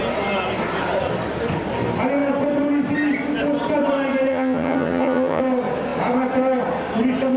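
Football stadium crowd noise with voices. From about one and a half seconds in, a long drawn-out chant is held on a steady note for several seconds.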